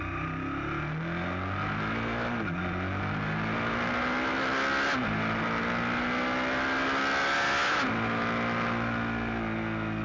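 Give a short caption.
KTM 1190 Adventure S's V-twin engine under way on a climb, its pitch rising under throttle and dropping again with each gear change or roll-off.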